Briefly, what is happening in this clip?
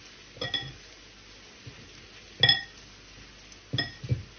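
Soft handling noises of asparagus and broccoli spears being laid out on paper towel, with three short ringing clinks.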